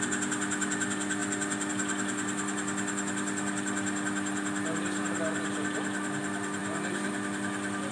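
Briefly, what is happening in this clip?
Hytech CNC lathe starting its cycle: after a small click.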